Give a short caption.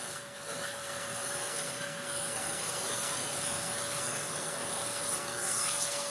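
Vacuum cleaner motor running with a steady whine, sucking through a hose to drive a Lego vacuum engine.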